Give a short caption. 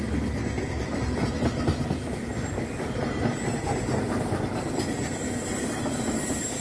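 Cars of the long CN 568 freight train rolling past at speed, the wheels rumbling and clattering over the rails. High-pitched wheel squeal comes and goes.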